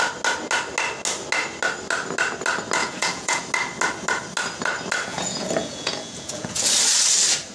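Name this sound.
hammer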